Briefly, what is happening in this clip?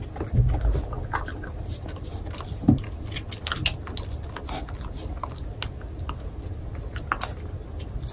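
Shiba Inu chewing and licking at broccoli: faint, irregular small crunches and wet mouth clicks.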